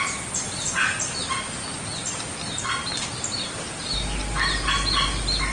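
Birds calling: a steady run of short, falling chirps, about two a second, mixed with bursts of lower, rapidly pulsed calls.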